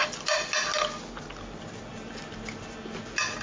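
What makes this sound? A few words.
fork on plate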